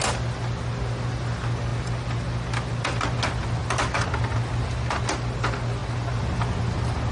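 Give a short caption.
Sharp plastic clicks and clacks from a Honda Motocompo scooter's body, seat and latches being handled.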